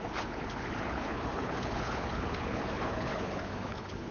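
A boat's engine running steadily under way: an even drone with a rushing noise over it and a few light knocks.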